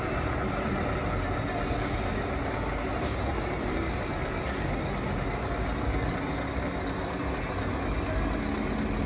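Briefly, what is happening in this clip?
Heavy truck diesel engine running with a steady low rumble.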